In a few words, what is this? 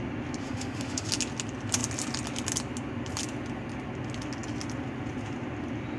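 plastic bag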